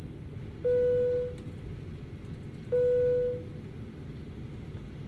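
Two identical single-tone cabin PA chimes about two seconds apart, each ringing and fading within a second. They sound over the steady low rumble of a Boeing 737-800 cabin.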